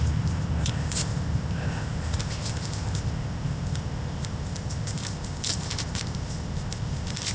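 A steady low engine hum, like a diesel idling nearby, with a few short clicks from handling parts.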